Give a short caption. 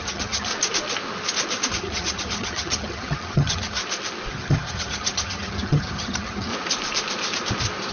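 Trigger spray bottle squirting water in quick, short hisses, dampening an end-grain wooden cutting board, with four dull thumps as the board is handled.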